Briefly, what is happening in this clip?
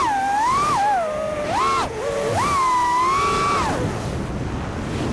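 5-inch FPV quadcopter's brushless motors (T-motor Velox 2550kv on 4S) and propellers whining, heard from a camera mounted on the quad.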